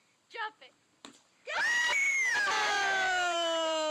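A single sharp knock about a second in, then a long, loud scream from one voice, starting a little before halfway and held with its pitch slowly falling.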